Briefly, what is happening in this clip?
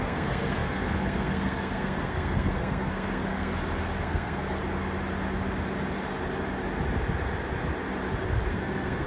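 Class 158 diesel multiple unit arriving and running along the platform.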